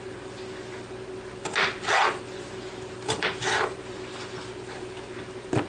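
Kitchen knife knocking and scraping on a plastic cutting board while cutting cucumber: a sharp knock about one and a half seconds in followed by a short scrape, another knock and scrape near the middle, and a single knock near the end.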